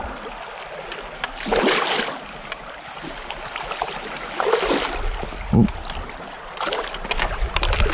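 Water splashing and sloshing as a hooked rainbow trout thrashes at the surface and is scooped into a landing net, with louder swells about one and a half and four and a half seconds in, over the steady flow of a creek.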